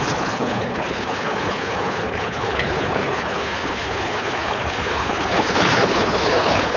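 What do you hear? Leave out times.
Sea surf.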